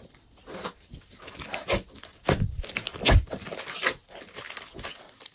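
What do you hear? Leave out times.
Hands squishing and stretching glossy slime, with wet squelches and many irregular sharp clicks and pops that come in clusters.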